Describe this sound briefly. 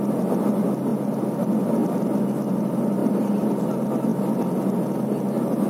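Steady cabin drone of a Let L-410 UVP-E20's twin GE H80 turboprop engines and spinning propellers on approach: an even low hum from the propellers under a broad rushing noise, unchanging throughout.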